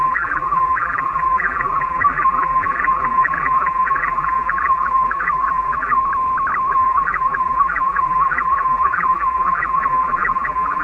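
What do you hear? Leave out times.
Data-mode picture signal on shortwave, decoded by fldigi as an MFSK image transmission.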